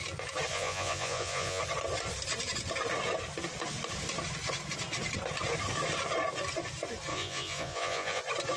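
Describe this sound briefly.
A flat spatula stirring and scraping eggs and spices against the bottom and sides of a large aluminium pot, with sizzling from frying.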